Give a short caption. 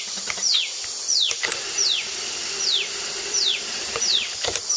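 A forest animal calling over and over.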